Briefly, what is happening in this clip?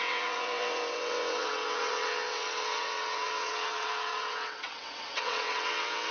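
Carba-Tec wood lathe running while a turning tool cuts the spinning wood.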